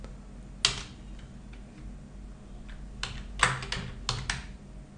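Keystrokes on a computer keyboard: a single key press about a second in, then a run of about half a dozen keys between three and four and a half seconds in.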